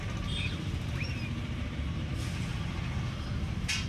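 Steady low rumble, with a few faint high chirps and a brief hiss about four seconds in.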